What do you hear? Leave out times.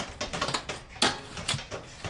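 Irregular knocks and taps of a stick against the thin steel walls of a double-walled tandoor as insulation is packed down between them.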